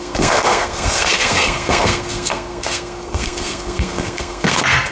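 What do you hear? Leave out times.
Handling noises: the rustle and flap of a paper booklet being closed and set aside, with several knocks and clicks against the wooden presentation box and its tray as a Victorinox Swiss Army knife is lifted out and opened.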